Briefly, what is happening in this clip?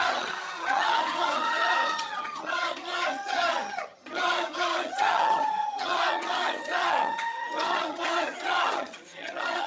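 A crowd of many people yelling and screaming at once, their voices overlapping in long, arching shouts, with two brief dips in the din.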